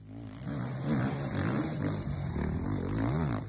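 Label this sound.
dirt bike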